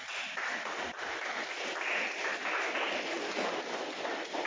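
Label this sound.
applause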